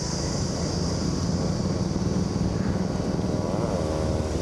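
Motor vehicle engines running, a loud steady rumble.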